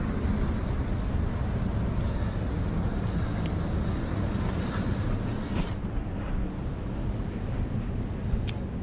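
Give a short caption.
Steady rush of surf washing over a sandstone rock ledge, mixed with wind noise on the microphone.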